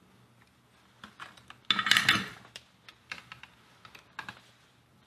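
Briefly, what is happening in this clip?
Light clicks and handling noise from a transistor radio's circuit board and plastic case being worked by hand on a rubber workbench mat.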